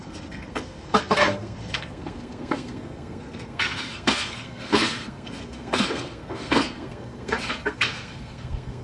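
Rummaging through boxes and stored belongings: irregular knocks, clatters and rustles as objects are shifted and set down, the loudest about a second in.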